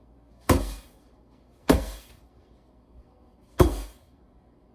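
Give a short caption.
Wooden Irish fighting stick striking a Century freestanding heavy bag: sharp whacks, each dying away quickly.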